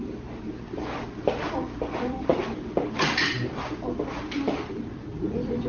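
Light clicks and clatters of small objects being handled, about eight of them spread over a few seconds, over a faint low steady hum.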